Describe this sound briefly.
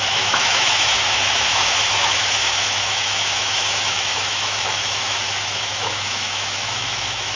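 Kashmiri red chilli and turmeric paste, mixed in water, hitting hot oil in a kadhai and sizzling loudly.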